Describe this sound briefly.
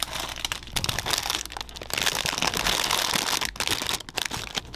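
Clear cellophane bags crinkling as bagels packed in them are handled and shifted about in a plastic display bin.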